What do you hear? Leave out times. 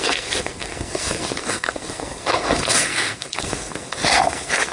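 Nike Air Max 95 sneakers being handled and shifted on a parquet wood floor, making irregular taps, scuffs and rustles.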